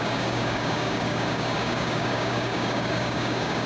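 Steady fan noise: an even whoosh over a low hum, holding level throughout and cutting off abruptly.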